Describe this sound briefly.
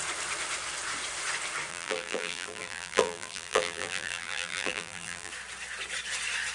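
Fish-sauce glaze with minced garlic and shallots bubbling and sizzling in chicken fat in a nonstick frying pan.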